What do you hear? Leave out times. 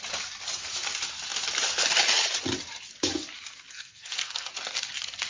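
Aluminium foil crinkling and crumpling in the hands as pieces are torn off the sheet and squeezed around a small foil figure.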